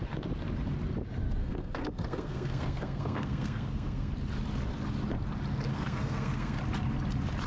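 A boat's outboard motor running steadily under way, with heavy wind buffeting the microphone.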